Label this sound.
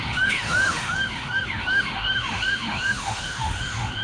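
siren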